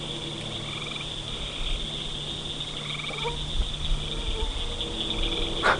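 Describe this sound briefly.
A person breaking wind.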